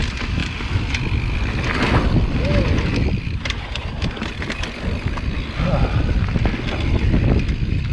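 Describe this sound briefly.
Mountain bike descending a dirt singletrack: wind buffeting the microphone and tyres rolling over the trail, with frequent short rattles and knocks from the bike over bumps.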